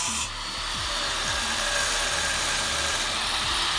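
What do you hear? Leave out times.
Angle grinders with diamond cutting discs cutting masonry blocks: a steady whine and gritty hiss.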